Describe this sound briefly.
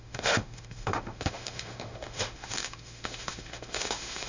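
Plastic wrap and foil card packs crinkling and tearing as a sealed hobby box of trading cards is unwrapped and opened by hand and its packs pulled out, with many short irregular crackles.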